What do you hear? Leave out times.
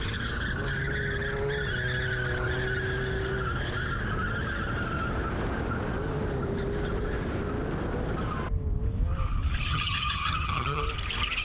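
Car engine revving up and down with tyres squealing as the car slides in a drift.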